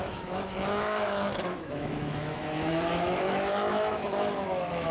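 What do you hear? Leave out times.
Tuned Fiat 126's air-cooled two-cylinder engine, revving up and dropping back again and again as the car accelerates and brakes through tight gymkhana turns.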